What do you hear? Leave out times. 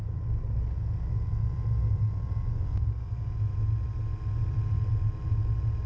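The Rotax 503 two-stroke twin of a FlySynthesis Storch ultralight idling with its propeller turning, under a heavy low rumble of wind on the microphone.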